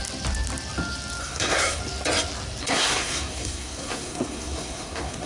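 Beef strips and onions sizzling on a steel fire plate heated by a wood fire in its centre, with a spatula scraping and pushing the food across the plate a few times, loudest about two and a half seconds in.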